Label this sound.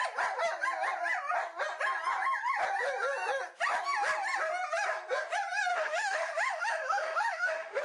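dog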